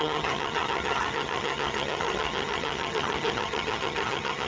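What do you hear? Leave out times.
Volvo D5E four-cylinder diesel of an EC210D excavator being cranked over by its starter, with a fast, even pulsing.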